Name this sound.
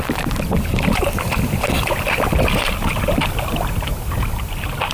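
water splashing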